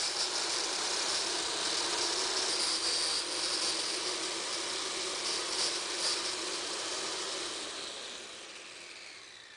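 Corded electric lawn edger running with its blade cutting the turf along a patio edge, a loud steady whir. Near the end it is switched off and winds down, its pitch falling as it fades.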